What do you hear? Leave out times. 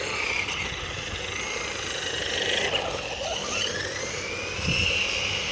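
RC monster truck's electric motor and gears whining as it drives over paving, the pitch rising and falling as it speeds up and slows, over a hiss of tyres on stone.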